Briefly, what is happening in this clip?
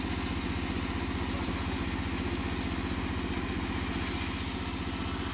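Large vertical band saw running steadily, a constant machine drone with a low hum.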